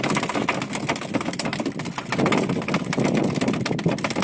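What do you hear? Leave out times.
Steady rough rumbling noise aboard a small open fishing boat at sea, with no clear engine note.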